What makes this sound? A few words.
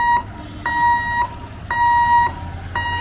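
crossing alarm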